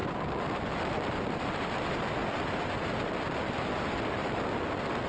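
Steady rush of wind and motor noise picked up in flight by the onboard camera of a Skywalker fixed-wing FPV plane; it starts to fade near the end.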